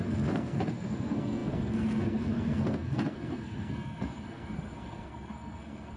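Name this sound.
passenger train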